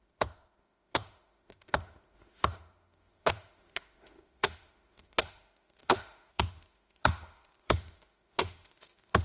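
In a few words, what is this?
hatchet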